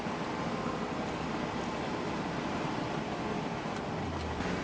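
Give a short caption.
Noble M400's twin-turbocharged 3.0-litre Ford Duratec V6 heard from inside the cabin while driving.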